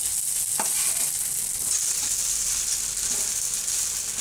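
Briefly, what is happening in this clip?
Sago pearls and crushed roasted peanuts sizzling in hot oil in a metal kadhai while a metal spoon stirs and scrapes them, with a few sharp clicks of the spoon against the pan.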